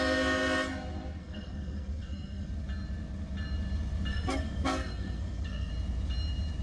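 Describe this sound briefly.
Lead locomotive of a CSX freight train sounding its multi-note air horn as it approaches the crossing.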